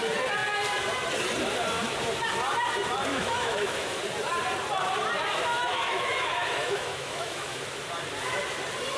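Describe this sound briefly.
Voices calling out and chatting over the splashing of water polo players swimming and contesting the ball in an indoor pool.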